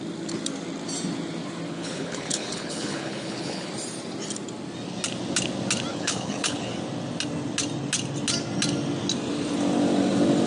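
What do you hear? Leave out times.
Hammer tapping a steel punch against a hydraulic jack's steel body.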